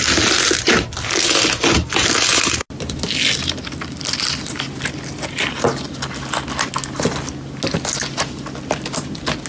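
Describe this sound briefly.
Hands pressing and squeezing bead-filled slime, giving repeated crunchy crackling strokes, with a low steady hum under the first part.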